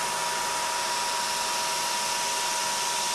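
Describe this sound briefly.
CNC Bridgeport milling machine running a small end mill through thin sheet aluminum. A steady spindle whine sits under the constant hiss of the coolant spray.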